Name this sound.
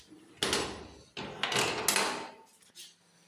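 knocks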